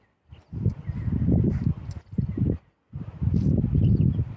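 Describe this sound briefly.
Hands scooping and sifting beach sand.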